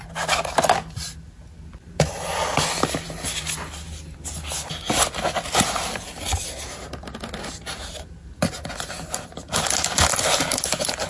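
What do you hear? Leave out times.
Cardboard and plastic packaging being handled, rustling and tearing in irregular bursts with sharp clicks as a keyboard is unpacked from its box.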